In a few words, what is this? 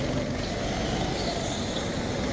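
go-kart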